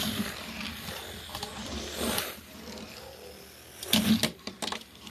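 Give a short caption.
Toy car pushed and scraped across carpet right beside the microphone.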